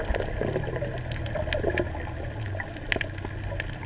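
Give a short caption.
Water sounds picked up by an action camera held in the water while snorkeling: muffled sloshing and bubbling with many scattered small clicks.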